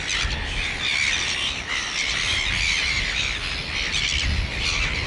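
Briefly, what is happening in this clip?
A colony of red-billed gulls calling, with many harsh, squawking calls overlapping without a break. A low, uneven rumble runs underneath.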